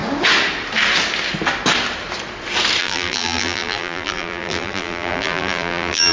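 Clicks and knocks of a key and a motorcycle wheel lock being handled, with a short metallic ring near the end.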